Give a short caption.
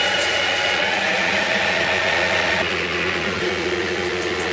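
A few short knocks.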